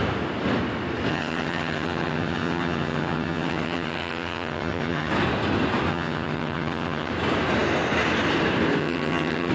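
Union Pacific double-stack container train's well cars rolling past, a steady, continuous noise of steel wheels on rail that grows slightly louder near the end.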